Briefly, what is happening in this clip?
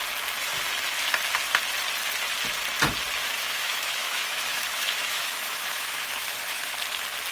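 Sliced potatoes, carrots and zucchini sizzling steadily as they stir-fry in a pan.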